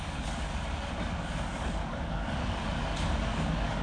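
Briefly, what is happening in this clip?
ChME3 diesel shunting locomotive approaching and passing at low speed.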